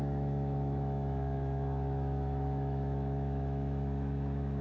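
Hangkai 6 hp two-stroke outboard motor running steadily at quarter throttle under way, during its break-in period.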